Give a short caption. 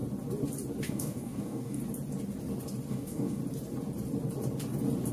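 Wood fire burning in a fireplace.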